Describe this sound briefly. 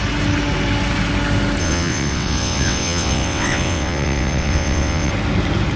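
Birds calling at a pond's edge: mallards quacking, with a few short, high, falling calls from other birds, over a steady low background rumble.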